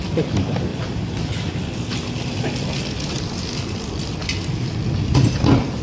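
Crackly rubbing and handling noise from a handheld camera carried while walking on a paved street, with a couple of sharp knocks near the end.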